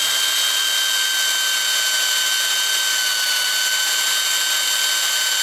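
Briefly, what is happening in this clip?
Small electric power tool working wood.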